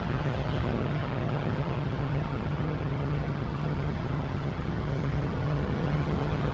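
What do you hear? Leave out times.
City street traffic: motor vehicles running and passing with a steady, continuous rumble.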